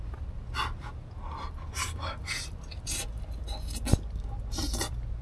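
Chopsticks scraping and tapping in a metal pressure-cooker pot and a bowl while a person picks out and eats stew: a series of short, faint scrapes, with one sharp click about three and a half seconds in.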